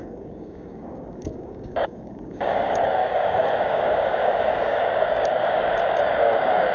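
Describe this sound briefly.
Airband scanner radio hissing with its squelch open.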